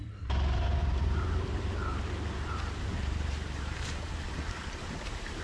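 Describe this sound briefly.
Wind buffeting the camera microphone.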